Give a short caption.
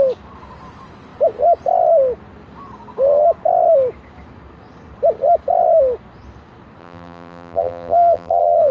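Spotted dove cooing, a tethered decoy bird.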